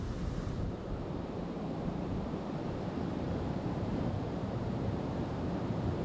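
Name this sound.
river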